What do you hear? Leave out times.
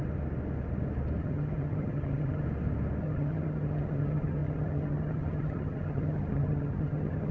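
Steady road and engine noise heard inside the cabin of a car cruising along a highway: a low, even rumble of tyres and engine.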